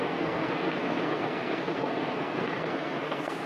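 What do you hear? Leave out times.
Basaltic lava fountain at Piton de la Fournaise erupting.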